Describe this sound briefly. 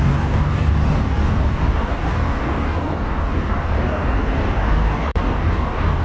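City street traffic: road vehicles driving past with a steady rumble of engines and tyres.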